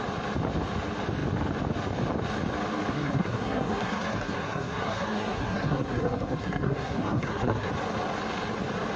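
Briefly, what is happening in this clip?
Military helicopter hovering, its rotors and engine making a steady, continuous noise.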